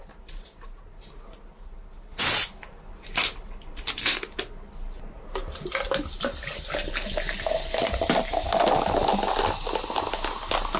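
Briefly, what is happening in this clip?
Close-miked eating and food-handling sounds from a meal of noodles and fried chicken. Soft clicks.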